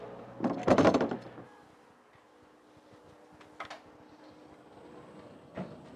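Rear door of a truck's refrigerated box swung open, with a loud metallic clatter about a second in. Quieter clicks and short knocks follow.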